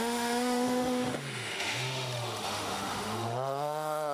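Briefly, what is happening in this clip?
Rally car engine, a Vauxhall Nova, revved hard on a special stage. The engine note climbs and drops repeatedly through gear changes and lifts.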